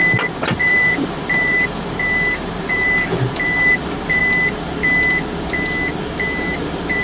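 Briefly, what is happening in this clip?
Car engine running at idle inside the cabin.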